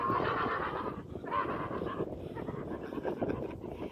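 A man laughing hard, in two wheezy, breathless bouts over the first two seconds, then trailing off, with footsteps knocking on a wooden boardwalk underneath.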